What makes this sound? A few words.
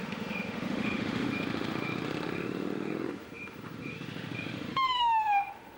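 fire engine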